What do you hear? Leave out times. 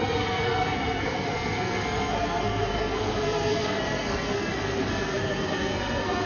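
An E3 series Shinkansen train pulls in and slows past the platform, its rumbling wheels under a whine that slowly falls in pitch as it brakes.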